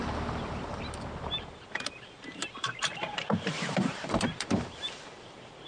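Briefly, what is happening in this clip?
An SUV driving past.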